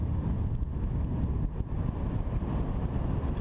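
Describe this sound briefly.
Steady rush of wind buffeting the microphone of a camera carried on a paraglider in flight.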